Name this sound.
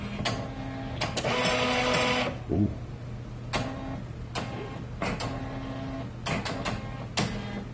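laser printer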